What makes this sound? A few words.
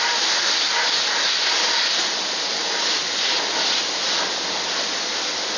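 spray gun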